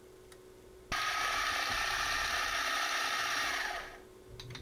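Milling machine drilling into a 10 mm aluminium plate. The cutting noise starts suddenly about a second in and dies away about four seconds in, over a steady hum, and a few light clicks follow near the end.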